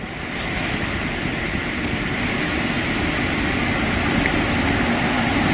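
Locomotive approaching on the track, its steady running drone growing louder.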